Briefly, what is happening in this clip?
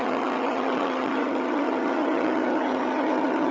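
Motorboat engine running steadily under load.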